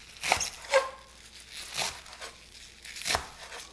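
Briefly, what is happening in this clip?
Knife chopping collard greens on a wooden cutting board.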